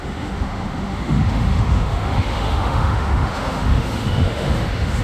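Wind buffeting the microphone: a gusty low rumble that grows stronger about a second in.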